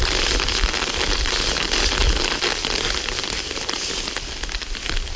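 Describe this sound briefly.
Footsteps and rustling on the forest floor.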